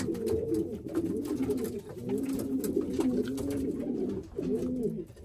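Several male racing pigeons cooing over one another, phrases overlapping with scattered light clicks: males calling for mates and contesting the nest boxes.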